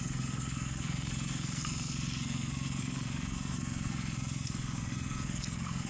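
A steady low engine-like drone, even in pitch, with a few faint light ticks over it.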